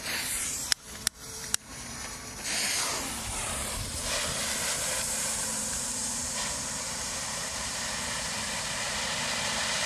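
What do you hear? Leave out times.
Three Weco Vesuv ground fountains burning together.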